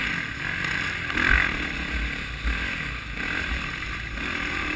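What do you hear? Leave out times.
Off-road dirt bike engine running under load, its revs rising and falling as the bike rides a rough trail, heard from a camera mounted on the bike with wind rumbling on the microphone.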